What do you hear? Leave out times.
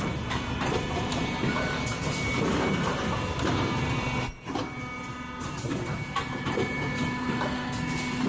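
Automatic cup mask production line running: a steady machine hum.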